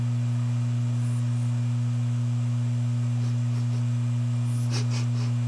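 Steady low electrical hum with one fainter overtone above it. A brief soft noise comes about four and a half seconds in.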